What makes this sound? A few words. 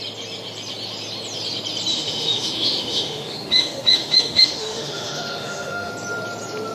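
birds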